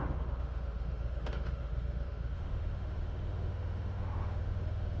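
Motorcycle engine and road and wind noise while riding, a steady low drone whose note shifts higher about halfway through. A single light click about one and a half seconds in.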